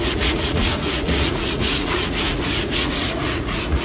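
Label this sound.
scrubbing brush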